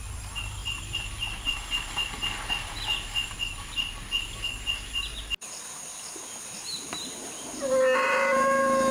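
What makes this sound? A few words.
elephant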